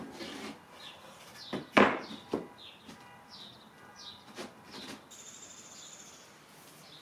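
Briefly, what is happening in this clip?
Plywood sled parts being handled and set against each other on the sled base: wooden knocks and scraping.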